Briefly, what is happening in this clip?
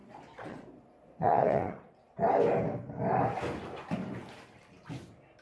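A dog splashing in a bathtub of shallow water, pawing and dunking its head.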